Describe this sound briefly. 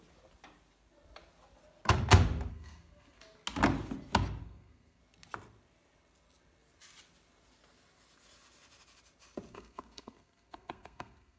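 Handling noises from a Samsung front-loading washing machine's door and detergent drawer.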